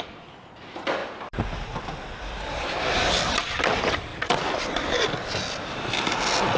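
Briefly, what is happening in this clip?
Skateboard wheels rolling on concrete.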